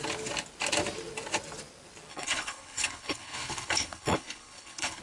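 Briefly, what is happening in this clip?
Irregular clicks, taps and scrapes of a screwdriver and hands working at the plastic CPU heatsink retention bracket on a desktop motherboard.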